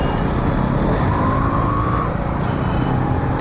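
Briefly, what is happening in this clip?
Yamaha RX two-stroke motorcycle engine running steadily while riding along.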